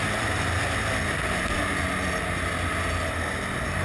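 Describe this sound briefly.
Quad ATV engine running under way, heard on board the quad.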